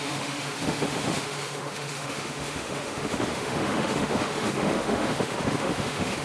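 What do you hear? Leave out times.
The two turboprop engines of an E-2D Advanced Hawkeye are running with their propellers turning, a loud steady drone made of several held tones.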